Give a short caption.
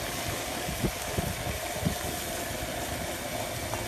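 High-power outdoor gas wok burner running steadily under a carbon steel wok, with food sizzling and frying in the hot wok.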